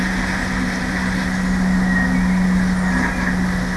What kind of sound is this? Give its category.
Soundscapes > Nature